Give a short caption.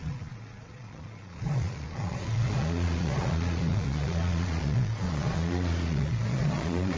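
1938 Austin Big Seven's four-cylinder side-valve engine idling.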